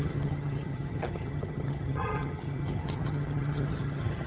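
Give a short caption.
Steady low rumble of background traffic.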